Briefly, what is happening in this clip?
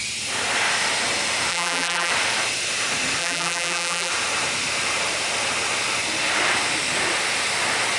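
Airbrush spraying shading paint with a steady hiss of air, the lower part of the hiss thinning briefly a few times as the spray is eased off.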